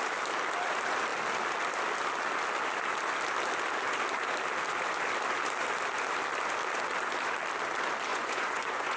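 A large audience applauding steadily: many hands clapping together in a dense, even wash.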